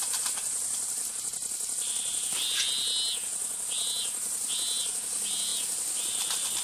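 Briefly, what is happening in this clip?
Insects chirring: a steady, very high hiss with fast fine ticking.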